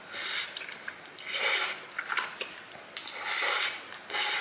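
A person slurping thick udon noodles, four short hissing slurps with chewing between them.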